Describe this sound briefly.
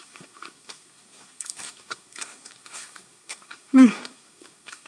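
A person chewing and crunching papaya salad with noodles and raw vegetables close to the microphone, with many small wet mouth clicks.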